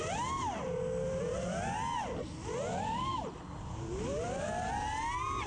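Racing quadcopter's iFlight XING 2207 2450 kV brushless motors and propellers whining, the pitch swelling and falling with the throttle four times. The last swell is a long, slow climb that cuts off just before the end, all over a steady low rumble.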